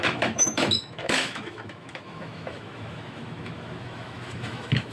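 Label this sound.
printer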